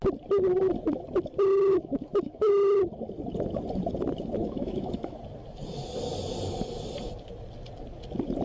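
Dolphins calling underwater: three short, loud pitched calls in the first three seconds, then a steady rushing of water with bubbling.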